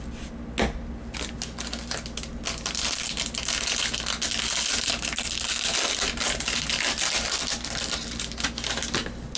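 A foil trading-card pack wrapper being torn open and crinkled, a dense crackling that starts about two and a half seconds in, is loudest in the middle and fades near the end. A single sharp click comes about half a second in.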